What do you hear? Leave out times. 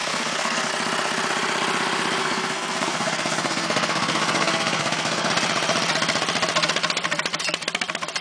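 Small single garden-tractor engine of a homemade mini Oliver tractor (converted Wheel Horse) idling steadily.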